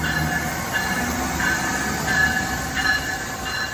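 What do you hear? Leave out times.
Amtrak passenger train led by an ACS-64 electric locomotive passing alongside the platform.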